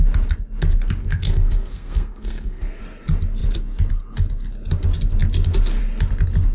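Typing on a computer keyboard: a quick, irregular run of key clicks, over a steady low hum.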